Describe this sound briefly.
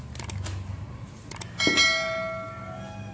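Clear plastic bag crinkling as a new steering rack end is unwrapped.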